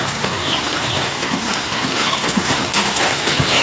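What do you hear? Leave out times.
A palomino gelding's hoofbeats as it lopes on soft arena dirt.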